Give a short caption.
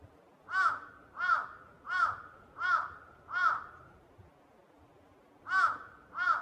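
A crow cawing.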